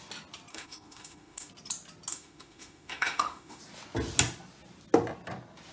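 Light kitchen handling noises at the stove: a string of small clicks and knocks as things are moved about the hob and worktop, getting louder and sharper in the second half.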